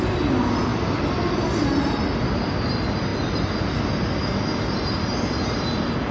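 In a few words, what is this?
train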